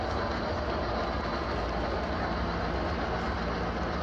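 Model train's mail and express cars rolling past on the layout track, a steady rolling rumble from their wheels on the rails.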